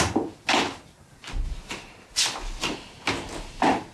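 Slow footsteps on a hardwood floor, about two a second, each a short soft knock; the last step, near the end, is the loudest.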